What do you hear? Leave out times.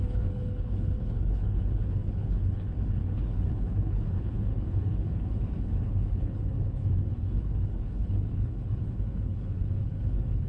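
Steady low cabin rumble inside a Boeing 737-700 taxiing at low power: the CFM56-7B engines running and the wheels rolling over the taxiway.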